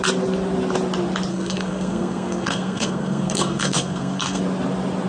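A chocolate bar's wrapper faintly crinkling as it is peeled back and handled. It gives a few short, sharp crackles near the start and another cluster about two and a half to four and a half seconds in, over a faint steady hum.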